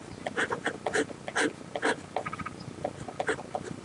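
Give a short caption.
Felt-tip marker writing on paper: a string of faint, short scratchy strokes, one for each pen stroke.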